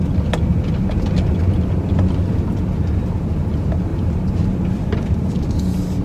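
Steady low rumble of road and engine noise inside a moving car's cabin, with a few faint, irregular knocks.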